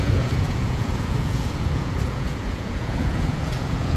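Street ambience: a steady rumble of passing road traffic.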